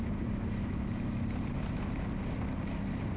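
Vehicle driving along a paved road: a steady low engine and road rumble with some wind noise.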